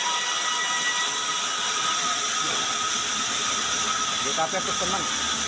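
Large sawmill band saw running steadily with a loud hissing whine as a log is pushed into the blade. A man's voice comes in near the end.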